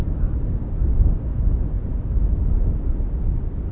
芳苑鄉, Changhua County - The sound of the wind
The sound of the wind, Cold weather, Birds sound, Windy
Zoom H6 MS+Rode NT4
Fangyuan Township, 芳苑海堤, 8 March 2014